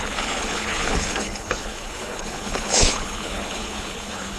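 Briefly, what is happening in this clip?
Mountain bike riding over slickrock and sand: steady wind noise on the microphone and tyre rumble.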